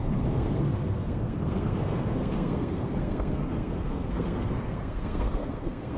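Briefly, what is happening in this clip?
Breaking surf and foamy white water washing around a kayak as it rides in to the beach, with heavy wind noise on the microphone.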